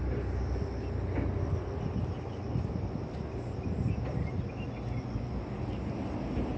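Outdoor coastal dawn ambience: a steady low rumble under a continuous high-pitched insect trill, with a few faint chirps about midway.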